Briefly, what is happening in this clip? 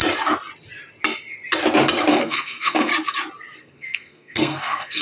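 A flat metal spatula scraping and knocking around a metal kadai while stirring a thick potato-and-greens curry. The scrapes are irregular, with a few sharp clinks.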